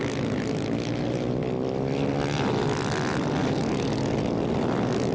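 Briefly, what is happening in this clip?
250 cc racing kart engines revving and easing off in waves as the karts race, the pitch rising and falling with each lap section.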